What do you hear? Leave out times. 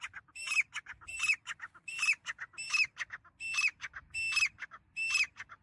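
Grey francolin calling.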